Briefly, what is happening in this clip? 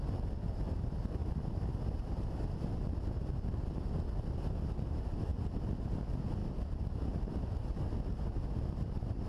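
Steady wind rush on the microphone over the engine and road noise of a BMW touring motorcycle cruising at a constant highway speed.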